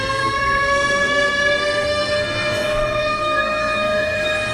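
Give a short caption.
Experimental noise piece.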